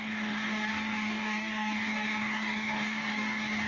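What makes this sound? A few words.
blender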